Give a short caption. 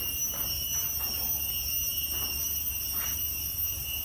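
Steady high-pitched insect chirring, held on one pitch throughout, with a few faint scattered clicks and a low hum underneath.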